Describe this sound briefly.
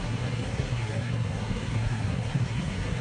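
Steady engine and road noise inside a Jeep's cabin as it drives on a snow-covered road, a constant low rumble.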